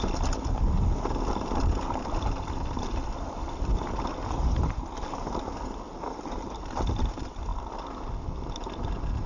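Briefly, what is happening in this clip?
Mountain bike riding over a rocky dirt trail: tyres on loose dirt and stones, with irregular rattles and knocks from the bike over bumps and a steady rumble of wind on the microphone.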